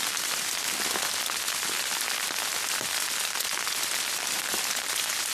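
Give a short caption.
Steady rain falling, with many single drops ticking sharply and irregularly over the even hiss of the downpour.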